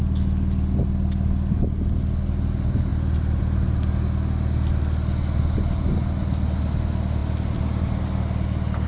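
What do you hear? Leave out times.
Car engine idling with a steady low hum.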